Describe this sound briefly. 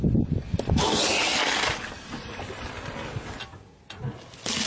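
A car tyre rolls over objects one after another and crushes them, with loud cracking, crunching and breaking.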